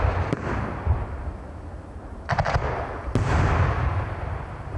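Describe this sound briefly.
Fireworks display: aerial shells going off with sharp bangs.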